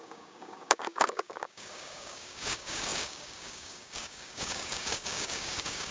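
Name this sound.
chainsaw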